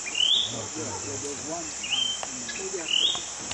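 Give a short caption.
Night chorus of crickets and other insects.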